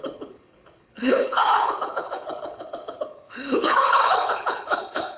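A man's loud, exaggerated laugh-crying in two long, pulsing bouts, the first starting about a second in and the second just past the middle.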